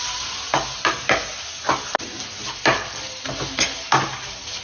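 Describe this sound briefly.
Chopped tomatoes and onion masala sizzling in a nonstick frying pan while a spatula stirs, with repeated sharp scrapes and taps against the pan as the tomatoes are sautéed before covering.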